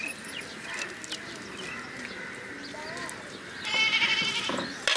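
A farm animal bleats once with a wavering call about four seconds in. Just after it, a metal slotted spoon knocks sharply against the aluminium cooking pan, the loudest sound here.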